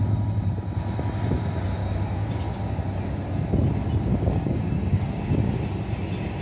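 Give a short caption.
GB Railfreight Class 66 diesel locomotive passing.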